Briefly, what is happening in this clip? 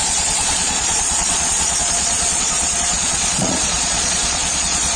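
Sawmill band saw cutting lengthwise through a palm log.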